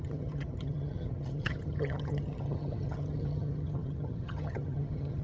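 Choppy water lapping around a kayak, with a steady low hum underneath and a few faint scattered clicks and splashes.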